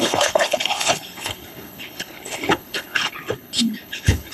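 Handling noise from unboxing a portable voice amplifier: rustling and a quick run of clicks in the first second, then scattered taps as the speaker is moved in its cardboard box, with a single louder thump near the end.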